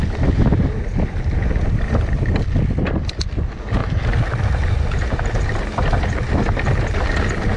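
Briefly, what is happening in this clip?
Mountain bike riding down a steep dirt trail: wind buffeting the action camera's microphone, with tyres rumbling over the ground and scattered knocks and rattles from the bike.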